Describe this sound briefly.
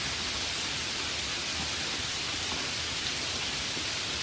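Light rain falling steadily: a continuous even hiss with faint ticks of single drops here and there.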